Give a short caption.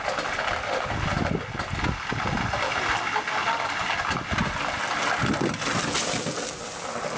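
Hot oil sizzling and spattering violently with beer in it: a loud, continuous crackling hiss full of small pops.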